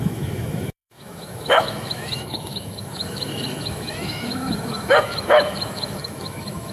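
Dog barking: three sharp barks, one about one and a half seconds in and two in quick succession later. The sound drops out briefly just after half a second in, and a fast, high ticking runs in the background.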